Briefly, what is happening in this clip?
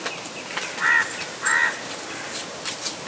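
Coins and paper banknotes being handled and sorted on a table.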